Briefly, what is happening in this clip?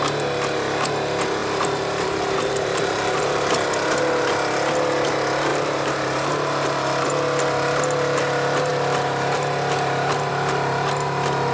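Boston Dynamics LS3 legged robot's engine running steadily as the robot walks, getting louder through the first two-thirds as it comes close.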